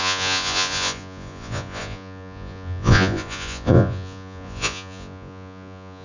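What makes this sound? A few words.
side cutters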